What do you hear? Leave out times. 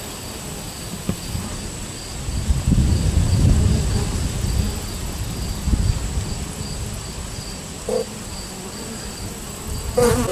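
Honeybees buzzing in flight close to the microphone.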